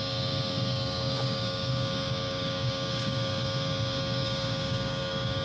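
Batch-box rocket stove (Double Shoebox Rocket) burning at full draft: a steady low rumble of the fire in the core, with a steady hum over it and a few faint crackles from the burning wood.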